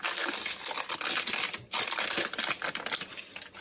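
Paper butter wrapper crinkling and rustling as a stick of butter is peeled out of it by hand, a quick run of crackles that thins out near the end.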